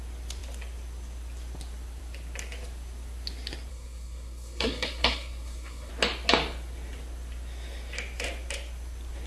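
Light metallic clicks and taps of a lathe handwheel's graduated dial collar and nut being handled and worked loose by hand. The loudest come in two quick clusters near the middle, over a low steady hum.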